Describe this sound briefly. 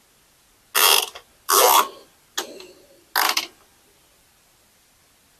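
Plastic housing of a Honda EU3000is inverter generator being handled during reassembly.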